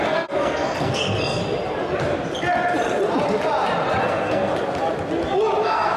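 Indoor futsal match in a sports hall: the ball being kicked and bouncing on the hard court floor, with players and spectators calling out, all echoing in the large hall. There is a brief dropout in the sound about half a second in.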